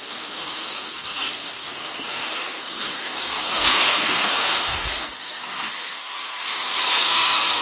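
Compressed air hissing from an air-hose nozzle blown under a snowmobile handlebar grip to slide the grip back onto the bar. The hiss swells and eases a few times as the air flow changes.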